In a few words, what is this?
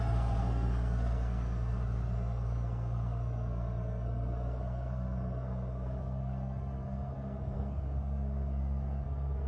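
tractor engine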